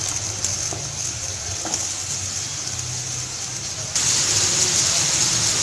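Chopped onions frying in oil in a metal kadai: a steady sizzle that grows louder about four seconds in.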